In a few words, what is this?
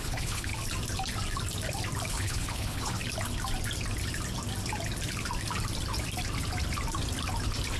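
dripping water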